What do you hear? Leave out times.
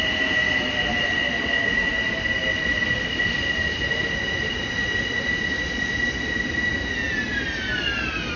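Long Island Rail Road electric commuter trains (M7-type cars) running through on several tracks, with a steady rumble of wheels on rail.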